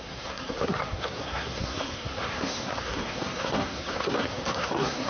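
Soft, irregular footsteps and rustling on grass, with scattered light clicks starting about half a second in.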